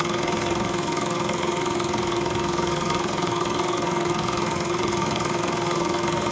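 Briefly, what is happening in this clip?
Film projector running: a loud, unchanging mechanical hum with several steady tones that never varies.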